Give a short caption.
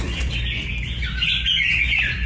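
A red-whiskered bulbul, newly wild-caught and about a week in its cage, singing and chattering: quick chirping phrases and short whistled glides, almost without a break.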